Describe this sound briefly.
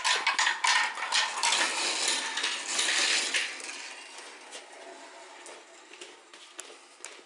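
Several marbles rolling and clattering through a plastic marble-run track, a dense rattle of small clicks.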